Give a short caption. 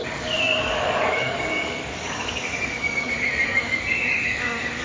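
Outdoor wildlife ambience: a steady insect-like drone.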